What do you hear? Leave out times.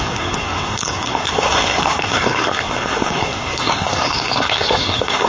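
Thin disposable plastic water bottle crackling and crinkling as it is squeezed to pour water into a plastic hydration bladder, with plastic handling clicks throughout.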